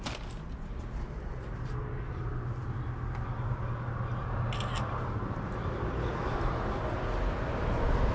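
Steady motor-vehicle noise with a low hum, growing slowly louder toward the end, and two short clicks about four and a half seconds in.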